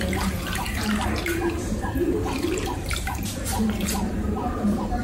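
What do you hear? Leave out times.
Water dripping and splashing in a plastic basin as a wet cloth is dipped and wrung out.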